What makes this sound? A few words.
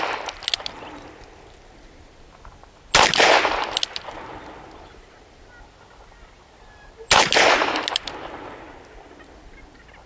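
revolver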